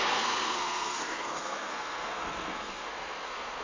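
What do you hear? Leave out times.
A road vehicle passing close by.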